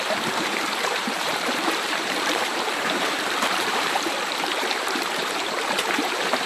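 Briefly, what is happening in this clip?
Small shallow rocky stream running over stones and a little cascade.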